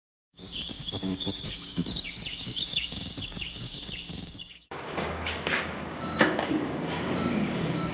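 Birds chirping in quick, rapidly repeated calls for about four seconds. Then, after a sudden change, a round metal doorknob and its lock are worked from outside, giving sharp metallic clicks and rattles over a low steady hum.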